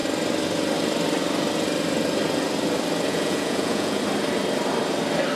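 A steady mechanical drone with a few faint steady high tones, unchanged throughout.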